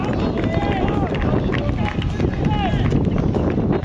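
Several voices shouting and cheering to celebrate a goal: a string of short, high yells one after another, over a steady low rumble of outdoor noise.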